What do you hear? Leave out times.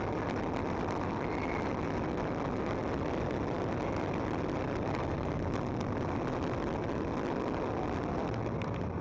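Low-level firework fountains spraying sparks, making a steady dense hiss with fine crackling throughout.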